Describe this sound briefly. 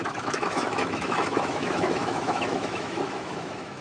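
Water from a roadside waterfall pouring onto a car.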